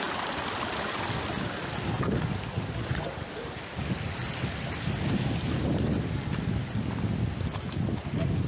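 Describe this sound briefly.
Shallow rocky creek running over stones, a steady rush that grows louder.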